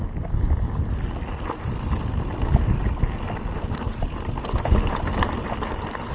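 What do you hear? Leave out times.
Mountain bike riding fast downhill over a dirt singletrack: tyres running over dirt and small rocks, with the frame and parts rattling and many small clicks and knocks. A steady low rumble of wind and vibration on the microphone runs under it.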